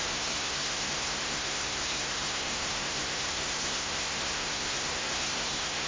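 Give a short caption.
Steady, even hiss of analogue television static from a CRT set tuned to an empty channel.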